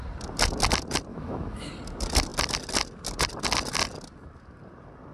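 Wind and road rumble on a fixed-gear bicycle ride. Over it comes a cluster of sharp clicking, scraping rattles for about four seconds, which stops near the end.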